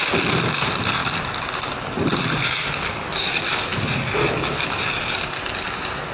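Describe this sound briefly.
Fabric scissors cutting through a paper sewing pattern pinned onto fabric: faint, irregular snips.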